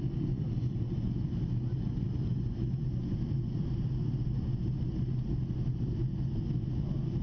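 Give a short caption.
Steady cabin drone inside a Boeing 777-300ER descending with its wing in view: a deep, even rumble of airflow and engine noise with faint steady high tones above it, unchanging throughout.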